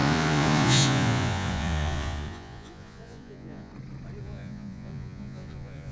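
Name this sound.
car engine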